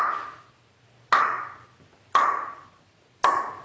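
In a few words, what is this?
hand clap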